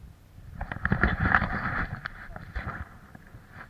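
Rustling and a rapid clatter of small knocks from a handheld camera being moved and handled, starting about a second in and dying away near the end.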